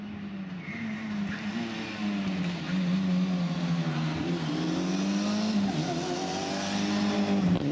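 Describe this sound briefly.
Mitsubishi Lancer Evolution's turbocharged four-cylinder engine driven hard, its pitch climbing and dropping again and again through gear changes and lifts for the bends.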